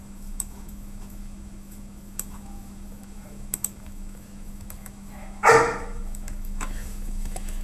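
Scattered clicks of a computer mouse and keyboard over a steady electrical hum, with a single short, loud cry about five and a half seconds in.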